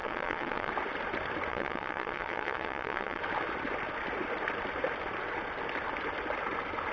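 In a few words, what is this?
fountain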